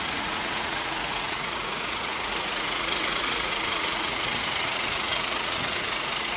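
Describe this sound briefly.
Fire engines idling in the street, a steady engine rumble, with other vehicles passing.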